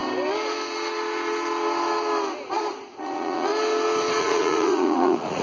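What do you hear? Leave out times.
Southern Pacific 4449, a GS-4 4-8-4 steam locomotive, sounding its chime steam whistle in three long blasts with short breaks.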